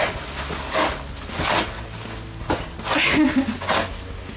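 Facial tissues being yanked one by one from cardboard tissue boxes: a quick papery swish with each pull, about six pulls in under five seconds.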